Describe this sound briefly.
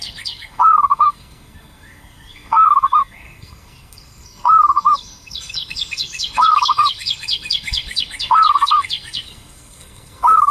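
Zebra dove calling.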